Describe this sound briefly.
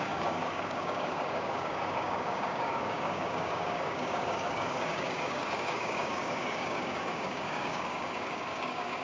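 Fryer MB-15 CNC vertical mill running a program, a steady mechanical running noise.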